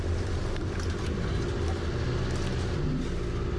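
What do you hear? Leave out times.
A four-wheel drive's engine running steadily at low speed as the vehicle drives a dirt track and wades through a river crossing.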